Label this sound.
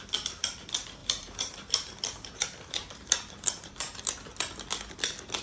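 clicking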